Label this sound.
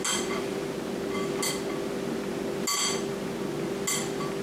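mixing bowl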